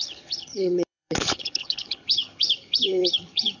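A small bird chirping over and over, a run of short falling chirps about three a second. A voice is heard faintly in the background, and there is a brief dropout and a sharp click about one and a half seconds in.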